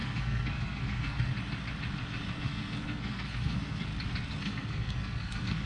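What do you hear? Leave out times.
Steady low engine drone.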